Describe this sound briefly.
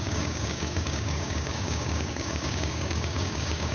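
A ProCharger-supercharged 565 ci Noonan Hemi V8 drag engine running on a hub dyno. It idles with a lumpy note.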